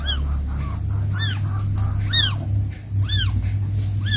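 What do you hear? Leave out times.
Newborn kitten mewing.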